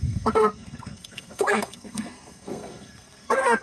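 Domestic fowl calling: three short, loud honking calls, the last the loudest.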